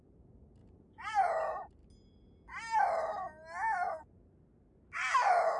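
Snow leopard yowling: four calls, each under a second long, with a pitch that bends down and back up.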